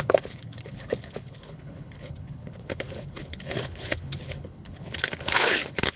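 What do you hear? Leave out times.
Plastic wrap and packing tape crinkling, crackling and tearing on a cardboard box as it is handled and unwrapped, in irregular rustles and sharp crackles, over a low steady hum of the car.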